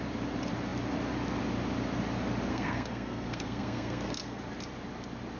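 A steady machine hum, easing slightly about four and a half seconds in, with a few faint light clicks of small metal engine parts being handled.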